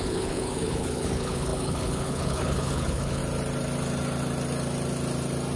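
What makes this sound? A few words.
boat engine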